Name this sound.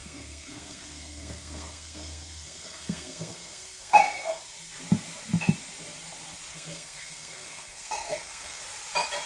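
cookware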